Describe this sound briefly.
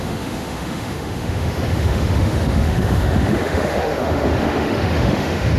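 Rough sea surf: waves breaking and washing in foam over a stony shore and against a concrete harbour wall, a continuous rushing noise that swells with each set.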